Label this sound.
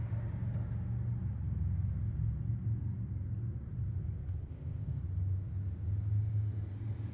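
road traffic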